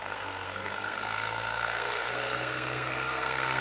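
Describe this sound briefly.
Motor vehicle engines running close by.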